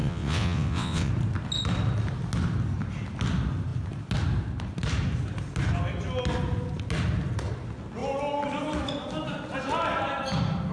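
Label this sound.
basketball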